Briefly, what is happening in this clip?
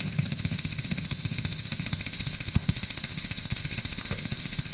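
A 125cc quad bike's single-cylinder four-stroke engine running, mostly at idle, with a few rises in pitch as the throttle is opened.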